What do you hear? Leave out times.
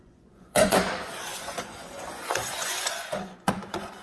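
Metal clicks and rattles from an AR rifle and its underfolder stock being handled on a steel table.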